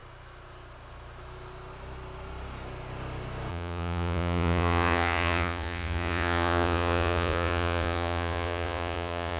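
Can-Am Defender HD10 side-by-side on Apache 360 LT snow tracks, its V-twin engine running as it drives through snow toward and past the camera. It grows steadily louder, passes closest about five and a half seconds in with a brief rush of track noise, then drives on away.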